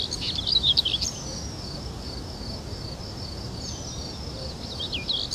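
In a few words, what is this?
birds and insects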